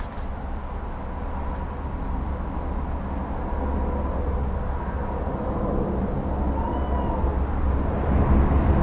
Recordings in the Garage, Malvern, Worcestershire, UK - Owls in the night
Last night at 01.34 owls are nearby and one flies into the birch tree about 8 metres from the recorder.
MixPre 6 II with 2 Sennheiser MKH 8020s